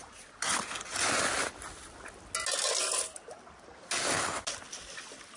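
A plastic scoop digging into gritty river sand and gravel, three scoops a second or so apart, each a short scraping, crunching rush.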